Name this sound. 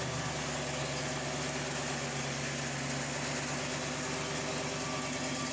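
car engine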